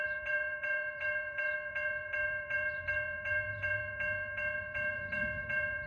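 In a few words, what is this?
crossing bell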